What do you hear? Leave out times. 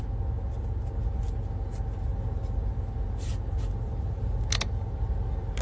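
Steady low rumble of a car heard from inside the cabin, with a few short sharp clicks and taps scattered through.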